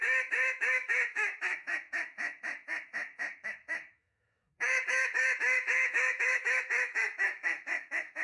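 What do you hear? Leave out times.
A mouth-blown duck call imitating a live hen mallard's quacking.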